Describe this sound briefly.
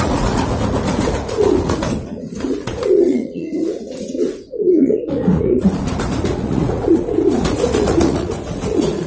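Andijan pigeons cooing, several birds calling over one another in a near-continuous run of low, wavering coos with only brief pauses.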